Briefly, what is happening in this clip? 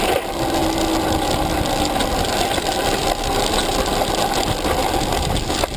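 Continuous riding noise from a vehicle-mounted camera going down a rough dirt and gravel track: a steady loud rush with rattling and small knocks over the bumps.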